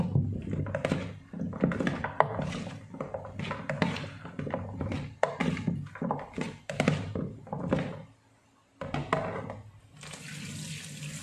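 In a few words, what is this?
sink washing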